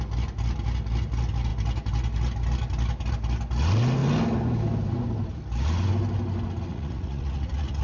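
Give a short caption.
Drag-prepped street cars at the starting line: engines revved hard in two loud stretches.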